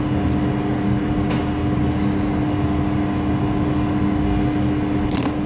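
Steady low hum with a faint tick about one and a half seconds in and a sharp click near the end.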